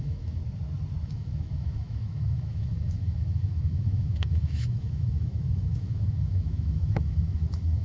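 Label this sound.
rumble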